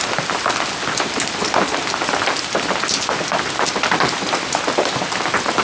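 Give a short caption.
Steady rain falling.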